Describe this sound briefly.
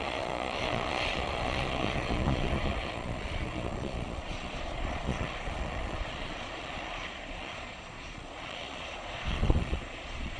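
Dash 8-Q400's twin turboprop engines and propellers running at taxi power as the airliner taxis and lines up for take-off.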